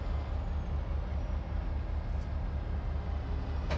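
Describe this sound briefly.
Heavy diesel truck engine running steadily with a low, pulsing rumble.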